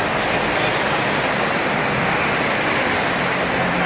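Steady traffic noise on a city street, an even rumble and hiss with no distinct events.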